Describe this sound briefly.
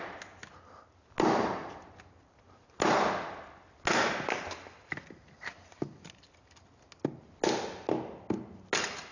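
A small hand-forged axe chopping and splitting kindling off a hard piece of wood on a splitting stump.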